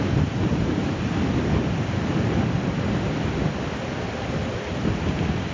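Steady low roar of a British Airways Airbus A380's four Rolls-Royce Trent 970 turbofans at taxi power, mixed with wind buffeting the microphone.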